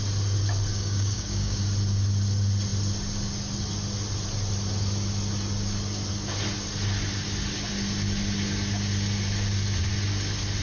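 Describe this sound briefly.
Washing machine running.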